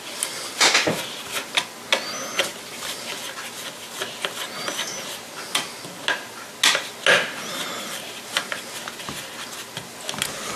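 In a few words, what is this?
screwdriver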